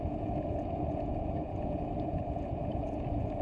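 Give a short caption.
Steady rush of wind and tyre noise from a bicycle riding on asphalt, picked up by a handlebar-mounted camera.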